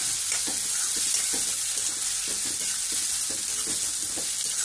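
Chopped onions, tomatoes and spices sizzling in hot oil in a wok while a steel spoon stirs them, scraping against the pan in repeated short strokes with an occasional clink.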